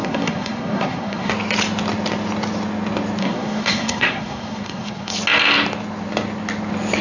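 Tarot cards being shuffled and handled over a glass tabletop: scattered light clicks and taps, with a short rustle about five and a half seconds in, over a steady low hum.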